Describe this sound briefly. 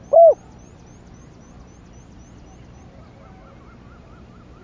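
Spotted dove cooing: six short phrases of a few rolling notes each.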